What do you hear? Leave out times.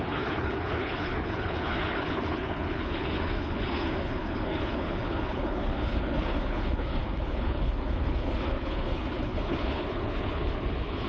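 Boeing 767-300ER's twin GE CF6-80C2B7F turbofans on landing approach, passing low overhead: a loud, steady jet rumble with a thin high fan whine.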